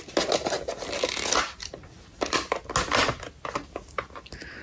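Hard plastic cassette cases handled and knocked together as a rubber band is pulled off the stack: a run of clicks and clacks with scraping rustles, the sharpest clacks about two and a half to three seconds in.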